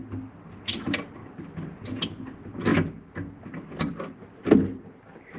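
A metal spanner scraping and clinking on a nut as it is worked in short, irregular strokes, with a few brief high squeaks near the end.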